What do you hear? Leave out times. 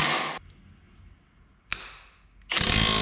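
Milwaukee M18 FUEL high-torque cordless impact wrench hammering in three runs.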